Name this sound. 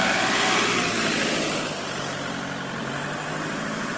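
tractor engine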